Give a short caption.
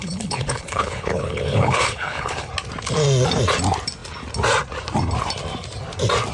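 Dogs growling as they tug and chew at a stick in a tree, with sharp knocks and rattles from the stick and their chain collars coming and going throughout.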